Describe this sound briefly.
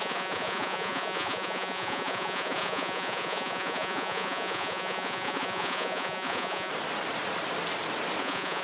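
Heavy rain falling steadily on a roof, an even hiss with scattered drop impacts.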